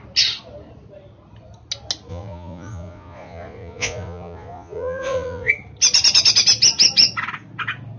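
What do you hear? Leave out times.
Male green leafbird (cucak ijo) singing.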